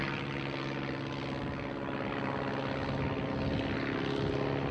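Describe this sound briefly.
De Havilland Tiger Moth biplane's inverted four-cylinder engine and propeller, flying aerobatics: the engine note rises and falls in pitch again and again as power and airspeed change through the manoeuvres.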